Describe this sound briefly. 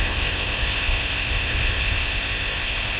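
River water pouring over a diversion dam's spillway at high flow into churning whitewater: a steady, unbroken rush with a low rumble underneath.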